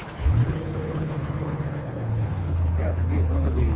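A car engine catches about half a second in, its pitch sweeping briefly up, then settles into a low, steady idle.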